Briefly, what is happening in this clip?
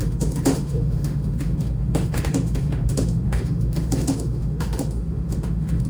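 Typing on a computer keyboard.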